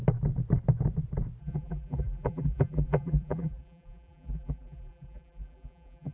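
Rapid close clicks and knocks from a rod and spinning reel being worked in a kayak. They stop about four seconds in, leaving only a few faint ticks.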